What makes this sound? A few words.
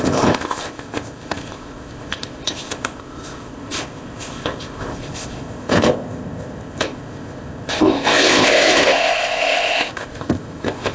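impact driver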